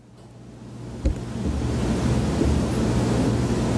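A loud, steady rushing noise swells in over the first two seconds and then holds. A single sharp knock comes about a second in.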